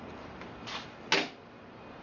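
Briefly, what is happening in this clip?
Steel chains and hooks clinking and rattling as they are handled and unhooked from an engine support bar.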